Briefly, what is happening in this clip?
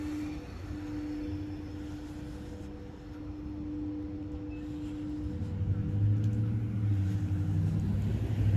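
Motor vehicle engines: a steady engine hum throughout.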